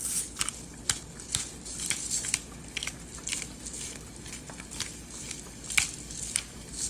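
Chopped beef frying in a nonstick pan, crackling and popping irregularly over a faint high sizzle.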